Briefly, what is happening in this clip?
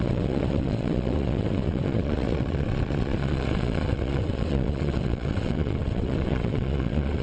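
Motorcycle cruising at road speed, heard from a bike-mounted camera: a steady engine drone under heavy wind rush on the microphone.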